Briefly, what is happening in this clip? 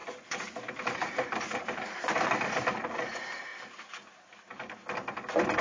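Hands handling hoses and fittings at a water pump.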